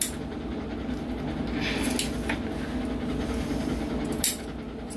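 A Goldendoodle panting, with a few short snips of grooming scissors trimming the fur between its paw pads.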